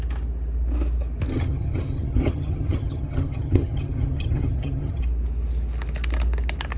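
Close-up chewing of a bitten chocolate sandwich cookie (a Lenny & Larry's plant-based protein creme cookie), with small crunchy clicks, over a steady low hum.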